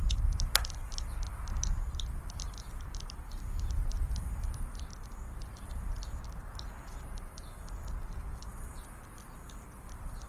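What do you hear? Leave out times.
Fire crackling as a pile of photo albums and books burns, with many small quick crackles.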